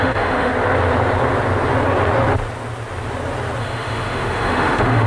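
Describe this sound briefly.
Car engine and road noise as a car speeds along a street.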